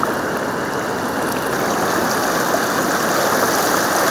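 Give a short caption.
Steady rush of flowing floodwater.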